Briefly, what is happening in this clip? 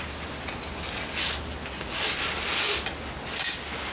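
Manual-therapy traction belt being adjusted and shortened: buckle clinks and clicks with strap handling.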